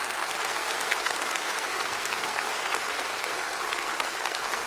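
Large audience applauding steadily, many hands clapping at once in an even, continuous wash.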